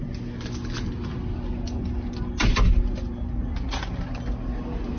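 A cabin door banging or latching once, sharply, about halfway through, with a fainter click about a second later, over a steady low hum.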